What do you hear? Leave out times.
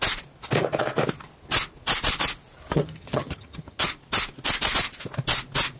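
Quick scraping or rubbing strokes on wooden speaker-box boards, in short runs of several strokes with brief pauses between.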